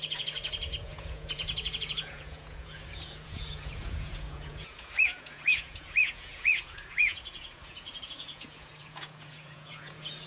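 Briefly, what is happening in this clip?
Birds singing in the bush.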